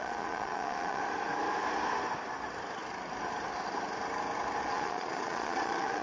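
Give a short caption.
Go-kart engine heard from on board, revving up and dropping back again and again as the kart laps.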